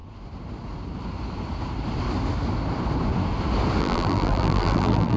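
Car driving on a paved road: steady tyre and wind noise over a low rumble, fading in from silence and growing steadily louder.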